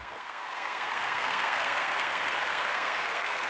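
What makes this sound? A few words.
applause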